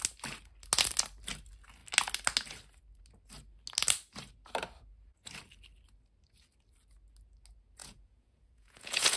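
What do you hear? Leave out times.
Thick clear slime being squeezed and kneaded by hand, giving crackles and bubble pops in repeated short bursts with brief pauses between them.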